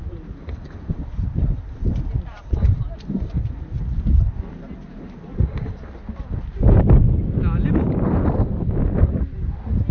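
Wind buffeting the microphone in uneven low rumbling gusts, with people talking, loudest from about six and a half to eight and a half seconds in.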